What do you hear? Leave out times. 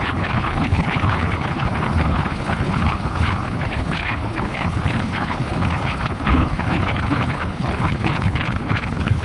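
Wind rushing and buffeting over the microphone of a moving motorcycle, a steady loud noise with engine and road noise underneath.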